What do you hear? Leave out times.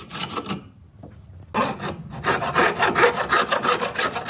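Handsaw cutting pine by hand: quick back-and-forth strokes in several bouts, with short pauses between them.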